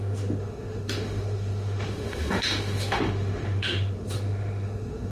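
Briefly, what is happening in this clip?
Scattered small knocks and clicks of a wooden spoon being set down on a wooden table and a glass sauce bottle being picked up and handled, over a steady low hum.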